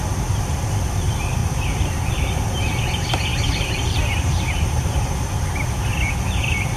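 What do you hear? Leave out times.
Outdoor ambience: a steady low rumble.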